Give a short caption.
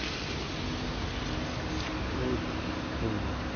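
Road traffic dominated by double-decker diesel buses running past and idling. A steady engine hum with tyre noise hissing on the wet road.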